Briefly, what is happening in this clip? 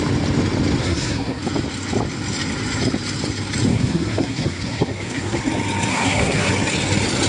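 Kubota DC-70 rice combine harvester running steadily as it cuts and threshes rice.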